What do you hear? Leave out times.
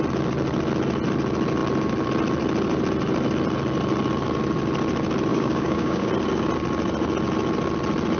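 Robinson R44 helicopter in flight, heard from inside the cabin: the steady drone of its six-cylinder piston engine and rotors.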